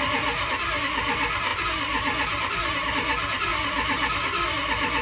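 Starter cranking a Ford 6.0L Power Stroke V8 diesel with an even, rapid pulsing, and the engine never fires. This is a crank-no-start with zero injection control pressure, which the owner takes for a large high-pressure oil leak or a failed high-pressure oil pump.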